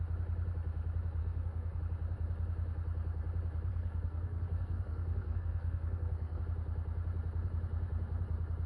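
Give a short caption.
Can-Am Defender side-by-side engine running steadily at low revs as the vehicle creeps slowly down the steep dirt trail, a low, even hum.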